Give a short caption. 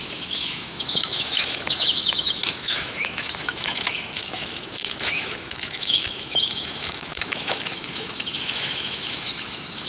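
Small birds chirping in the background.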